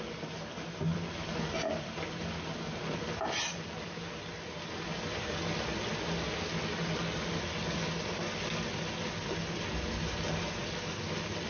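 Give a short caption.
Pig lung pieces bubbling and sizzling in broth in a frying pan, a steady frying noise.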